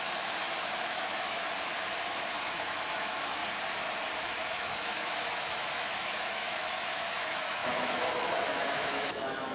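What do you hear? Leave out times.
LNER Class A4 Pacific No. 60009 Union of South Africa standing with steam blowing off from its safety valves: a loud, steady hiss.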